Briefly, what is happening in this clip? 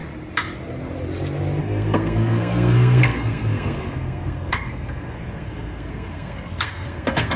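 Steel ladle clinking and knocking against a large steel cooking pot and steel bowls as paya broth is served, several sharp strikes spread through.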